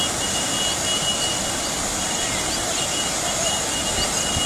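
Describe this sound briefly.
Steady rushing roar of a river in flood, with faint on-and-off high beeping tones over it.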